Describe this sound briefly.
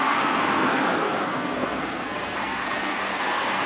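Road traffic: several vehicles, including a small truck, drive past one after another, each swelling up and fading away.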